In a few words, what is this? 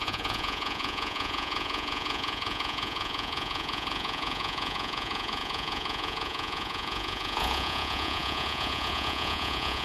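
tractor engine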